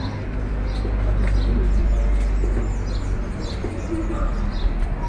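Birds chirping, short high calls repeating about twice a second, some sliding down in pitch, over a steady low rumble.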